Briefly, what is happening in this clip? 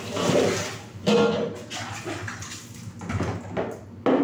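Water scooped and poured from a plastic dipper, splashing into a plastic basin and onto a wet concrete floor in repeated pours during dishwashing.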